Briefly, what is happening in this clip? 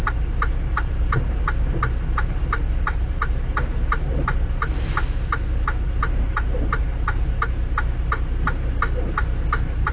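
A Freightliner semi truck's diesel engine idles with a steady low rumble heard from inside the cab. Over it.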